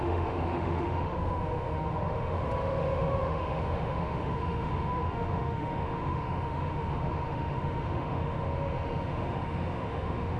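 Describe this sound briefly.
Viseon LDD 14 double-decker coach under way, its engine running under a steady low drone of road noise.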